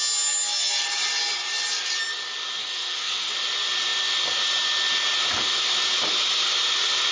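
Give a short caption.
A few knocks and clatter of wood being handled.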